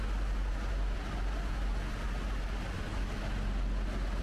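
Steady, loud city street noise: traffic on wet roads with the hiss of rain, over a heavy low rumble.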